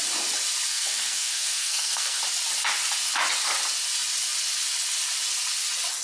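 A steady hiss, with two brief, slightly louder sounds about two and a half seconds in.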